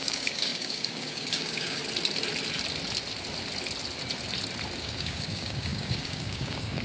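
Steady rain falling on wet ground and puddles, a continuous hiss dotted with the ticks of separate drops.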